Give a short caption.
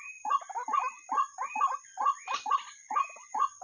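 White-breasted waterhen (ruak-ruak) call.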